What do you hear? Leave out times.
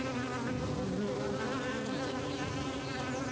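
Many honeybees buzzing together: a steady, dense hum whose pitch wavers as individual bees come and go.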